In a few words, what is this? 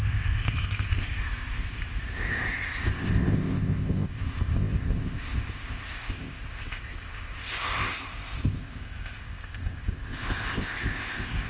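car engine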